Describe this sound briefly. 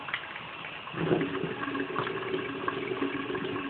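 Thin stream of water running from a bathroom faucet into a ceramic sink, its low splashing note cutting out and coming back several times as a cat drinks from and paws at the stream, with a few small taps and splashes.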